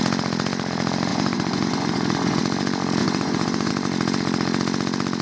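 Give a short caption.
A two-stroke chainsaw engine is pull-started, catches at once and runs steadily.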